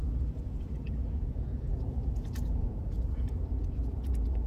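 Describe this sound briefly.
A low, steady rumble that swells now and then, with scattered light clicks and taps as white PVC pipe and elbow fittings are handled and fitted together.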